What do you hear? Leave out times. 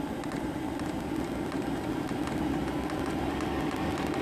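Chinese 5 kW diesel air parking heater starting back up: its blower fan hums and grows steadily louder.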